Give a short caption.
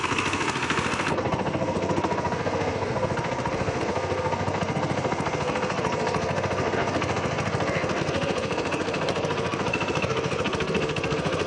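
Power tiller engine running steadily with a rapid, even chug as the machine works a flooded paddy field.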